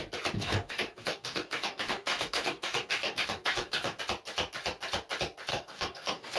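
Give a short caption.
A deck of oracle cards being shuffled by hand, a fast, dense patter of cards slapping and sliding against each other.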